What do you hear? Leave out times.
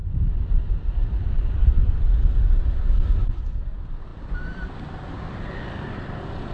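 Motor scooter on the move: the engine running under a steady rush of wind on the microphone.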